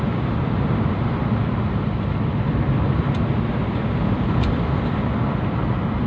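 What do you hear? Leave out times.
Car driving at a steady speed heard from inside the cabin: steady engine and tyre noise on the road.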